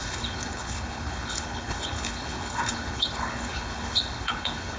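Light wind rumble on the microphone, with faint scattered clicks and two sharp ticks close together near the end as a wooden kendama and its ball are handled.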